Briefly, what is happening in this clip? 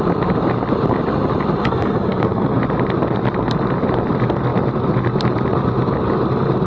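Steady wind rush on the microphone of a bicycle-mounted camera, with tyre noise on asphalt, from a road bike on the move. Scattered sharp clicks run through it.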